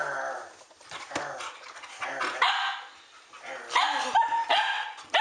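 Standard poodles barking and yipping in a series of short, excited bursts, several coming close together in the second half.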